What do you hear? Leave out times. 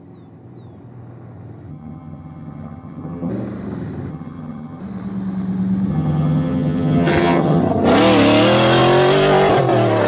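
Volkswagen Amarok pickup's engine growing louder as it approaches.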